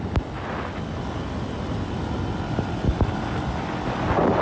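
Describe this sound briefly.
Wind buffeting a phone microphone in a car moving at freeway speed, with road noise and a dirt bike's engine running alongside, in gusty swells.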